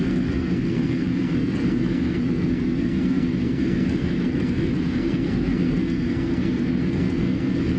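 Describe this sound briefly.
Steady low hum and rumble inside the cabin of a Boeing 787-8 taxiing: its GEnx turbofan engines running at taxi power, with the wheels rolling over the taxiway.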